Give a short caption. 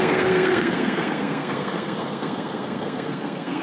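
Electric motors of children's battery-powered ride-on vehicles whining steadily as they drive, the pitch dipping and rising a little.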